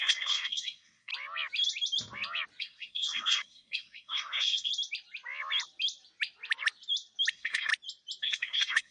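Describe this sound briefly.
Several caged Coturnix quails calling over one another, short sharp calls repeated in quick succession without a pause.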